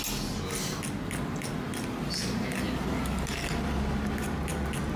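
A metal spoon clinks down onto a ceramic plate at the start, then a spoon stirs wet batter in a ceramic bowl, scraping and ticking lightly against its sides.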